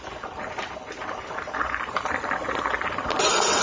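A pot of angel hair pasta bubbling at a boil, with a few faint clicks as wooden chopsticks stir it. About three and a half seconds in, a kitchen faucet comes on suddenly and water runs loudly into the sink.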